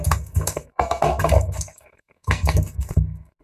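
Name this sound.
food dropping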